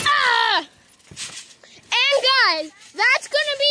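Children's high-pitched yells without clear words: a falling yell in the first second, then louder yelling about two seconds in and again near the end.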